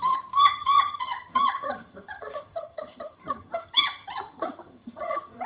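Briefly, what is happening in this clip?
A litter of three-week-old basset hound puppies calling over one another in high, squeaky, pitch-bending cries. The calls come in two loud bouts.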